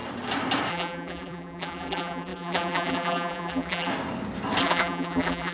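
Irregular scratching and rattling from a black wire bird cage as a baby turquoisine parrot clambers down its bars onto the newspaper-lined floor, claws scrabbling on metal and paper.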